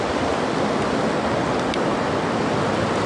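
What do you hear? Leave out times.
Steady rush of river water flowing over rocks.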